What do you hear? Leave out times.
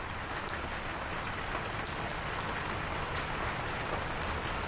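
Rain falling: a steady hiss of rain with many sharp, scattered drop ticks.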